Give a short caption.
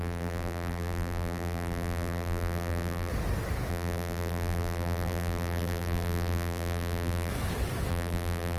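Rifle Falls waterfall heard close up from behind the falling curtain of water.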